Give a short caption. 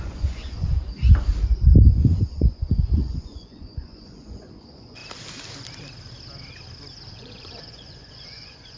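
Young elephant calf suckling milk formula from a bottle, with wet sucking and hissing noises. A cluster of low thumps and rumbles.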